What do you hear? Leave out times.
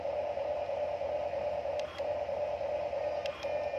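Huina remote-control toy excavator's electric gear motors whirring steadily as the boom and bucket move, cutting out briefly several times between moves.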